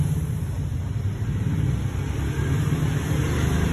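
A steady low rumble with a faint hiss above it, unchanging throughout, with no distinct clicks or events.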